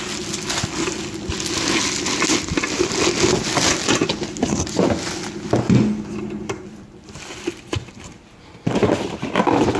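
Plastic wrapping crinkling and rustling as a stainless steel knife block is unwrapped by hand, with a single sharp knock about five and a half seconds in.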